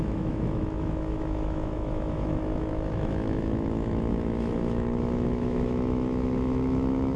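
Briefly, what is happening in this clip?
Kawasaki KX450F's single-cylinder four-stroke engine running hard at track speed, with wind rushing over the microphone.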